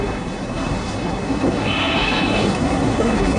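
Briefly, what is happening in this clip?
Diesel railcar running along the line, heard from inside the front of the car.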